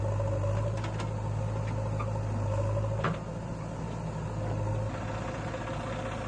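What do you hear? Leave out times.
Diesel engines of a JCB backhoe loader and a Swaraj 744 FE three-cylinder tractor idling with a steady hum.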